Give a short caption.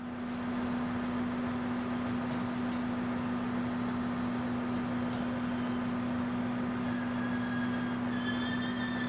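Electric trains standing at a railway platform.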